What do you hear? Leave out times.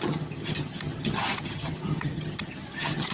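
Chickens clucking faintly.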